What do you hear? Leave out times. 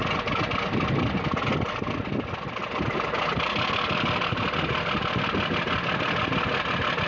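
Tugboat's diesel engines running steadily during berthing manoeuvres, a loud, constant rumble heard from the aft deck below the exhaust stacks.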